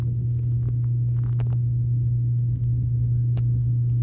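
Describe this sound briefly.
A steady low hum or rumble, with a few faint ticks.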